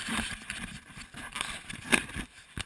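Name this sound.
handling noise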